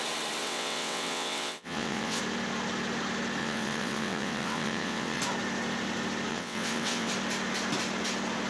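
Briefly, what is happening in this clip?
Mini rice mill machinery running with a steady mechanical hum.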